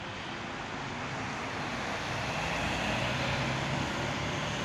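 Single-deck diesel bus driving round a roundabout and pulling away, its engine note growing louder from about a second in, over steady road traffic noise.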